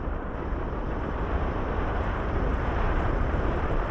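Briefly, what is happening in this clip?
Rushing wind buffeting the microphone in flight under a paraglider, steady and loud.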